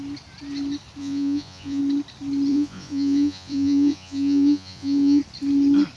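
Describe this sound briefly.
Buttonquail call played on a loop as a trap lure.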